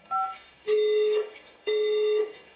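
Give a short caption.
Polycom SoundStation 2 conference phone: two keypad presses, each sounding a short two-note DTMF tone through its loudspeaker.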